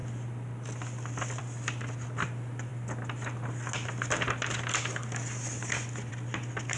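A sheet of paper being handled and folded, crinkling and rustling in short crackles that come thicker and louder around the middle and near the end, over a steady low hum.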